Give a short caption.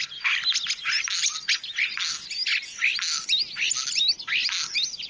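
Common starling singing: a rapid jumble of sharp clicks, rattles and high whistled notes that slur up and down.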